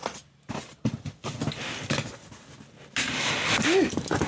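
Scissors snipping and scratching through packing tape on a cardboard box, with scattered clicks. From about three seconds in, louder scraping and rustling as the cardboard flaps are pulled open and the box shifts on the table.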